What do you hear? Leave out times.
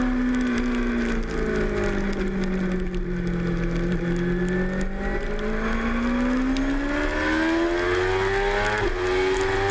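2006 Suzuki GSX-R 600's inline-four engine heard onboard at race pace in the wet. Its pitch drops and climbs several times through a sequence of corners.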